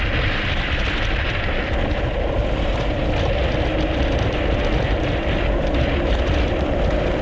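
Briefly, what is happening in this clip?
Steady rush of wind on the microphone and bicycle tyres rolling over packed snow and ice on a fast downhill ride.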